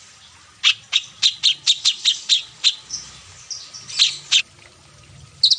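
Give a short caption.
Songbirds singing in bursts of rapid, high-pitched chattering trills and strings of sharp chip notes, with brief pauses between phrases.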